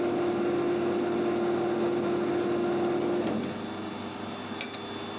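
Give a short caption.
Metal lathe running steadily as an 8 mm die cuts a thread on a steel shaft.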